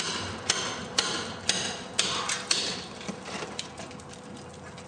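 Hammer blows knocking plaster out of a wall, about two strikes a second: six sharp ones, then a few fainter knocks near the end.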